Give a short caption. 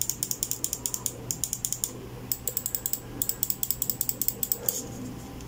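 Lightweight honeycomb-shell gaming mouse being clicked for a sound test: rapid, even runs of light clicks, broken by a few short pauses.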